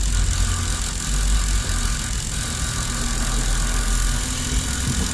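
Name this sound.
acoustic guitar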